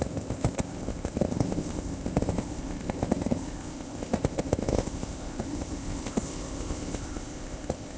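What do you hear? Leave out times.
Trials motorcycle's single-cylinder engine running at low revs while riding a rough trail. The revs rise and fall over and over with the throttle, and choppy knocks and rattles run through it.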